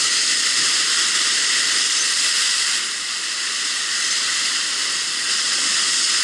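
Sea surf breaking and foaming against shoreline rocks: a steady rushing hiss that eases a little about three seconds in and then builds again.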